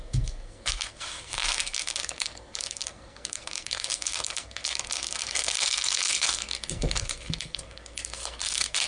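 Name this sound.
candy wrapper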